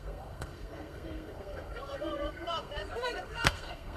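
Sharp slap of a beach volleyball being struck hard by hand near the end, the loudest sound, with a fainter ball contact about half a second in. Faint players' calls and crowd voices carry over a low background rumble.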